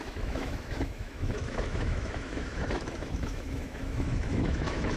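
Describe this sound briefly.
Wind buffeting the handlebar microphone and knobby tyres rolling and skidding over dirt and rocks as a mountain bike descends a trail at speed, with a steady clatter of the bike over roots and rocks.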